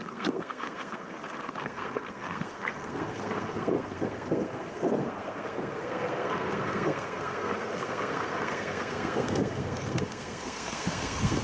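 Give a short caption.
Gusty wind buffeting the microphone.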